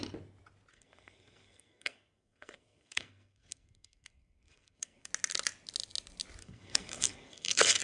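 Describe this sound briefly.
A claw hammer and a wide scraper prying a cured epoxy laminate hinge out of its mold.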